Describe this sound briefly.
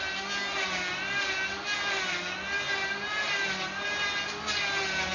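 Electric hand planer running as it is pushed across a solid trembesi (rain tree) hardwood slab.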